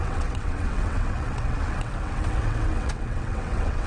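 Steady low background rumble, with a few faint clicks scattered through it.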